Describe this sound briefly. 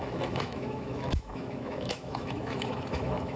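Plastic clicks and knocks of clear dome lids being pressed onto iced-drink cups and the cups being handled on a counter.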